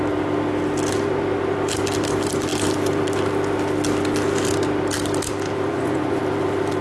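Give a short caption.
Light metallic clicks and taps, scattered and in small clusters, from a small mesh sieve being tapped to dust icing sugar over a tart. A steady appliance hum runs underneath.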